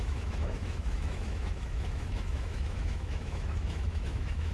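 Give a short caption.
Heavy electric freight train passing close by.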